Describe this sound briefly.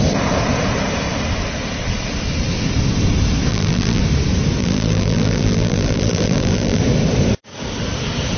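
Shorebreak waves breaking and surf washing up a sand beach: a steady, loud rushing with a heavy low rumble.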